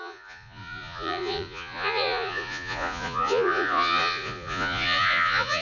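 Children's voices at play: high-pitched shouts and chatter, starting about a second in after a brief lull.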